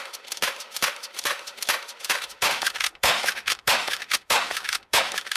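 Rapid string of lever-action rifle shots, about two to three a second. The shots are evenly spaced in the first half and come louder and closer together later, each with a ringing tail.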